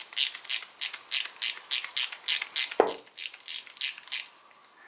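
Reach adjuster of a Hope Race Evo brake lever clicking as it is turned anti-clockwise with a 2mm Allen key, about three to four evenly spaced clicks a second. The clicking stops a little after four seconds in.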